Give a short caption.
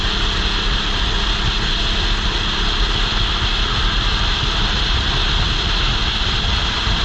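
Go-kart engine running at race speed, heard from a helmet-mounted camera, with steady wind rumble on the microphone.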